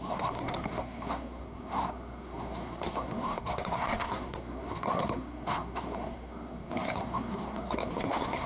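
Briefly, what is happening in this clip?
Cardboard toy-car box with a clear plastic window handled and turned in the hands.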